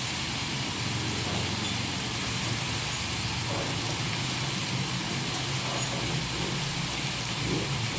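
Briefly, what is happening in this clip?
Steady hiss with a low, even rumble from a pan of vegetables cooking on the stove.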